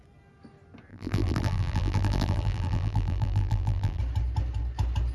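Royal Enfield Bullet 350's single-cylinder four-stroke engine, freshly rebuilt with a new cylinder head, starts suddenly about a second in and runs with a steady, even beat.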